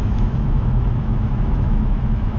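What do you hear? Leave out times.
Inside the cabin of a 2006 BMW 630i: its inline-six engine and tyre road noise as the car pulls away and accelerates.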